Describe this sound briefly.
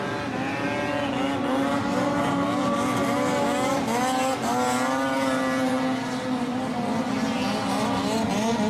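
Engines of several racing craft running flat out across the water.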